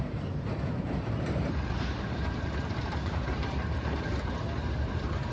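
Steady low mechanical rumble of carnival rides running, under a general wash of midway noise.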